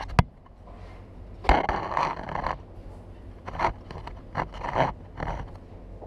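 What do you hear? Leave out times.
Handling noise from a small handheld camera being moved about at a table.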